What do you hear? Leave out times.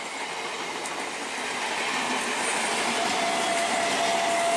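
Electric multiple-unit local train passing at speed.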